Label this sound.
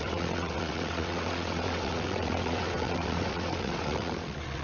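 aircraft engine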